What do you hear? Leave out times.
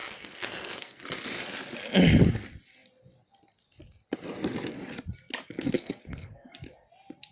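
Plastic bag crinkling and rustling as it is pulled off a cardboard box.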